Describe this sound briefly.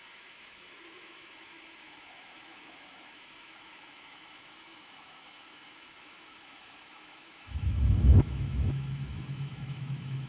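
A steady hiss.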